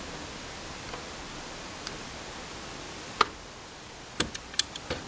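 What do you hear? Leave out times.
Small metallic clicks from handling a Polaroid 195 Land Camera's lens and front standard over a steady hiss.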